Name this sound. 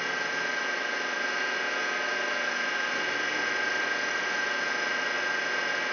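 milling machine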